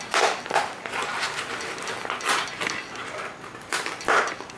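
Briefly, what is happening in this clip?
Brown paper shipping mailer crinkling and rustling as it is folded and pulled open by hand, with a few sharp crackles of the paper.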